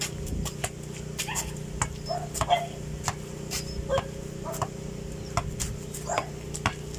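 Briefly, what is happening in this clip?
Basketball bouncing and being handled on a dirt court, irregular short thuds and taps, over a steady low hum. A few short sharp calls break in.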